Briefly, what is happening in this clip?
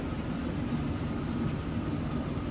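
Steady low machine rumble, even and unbroken.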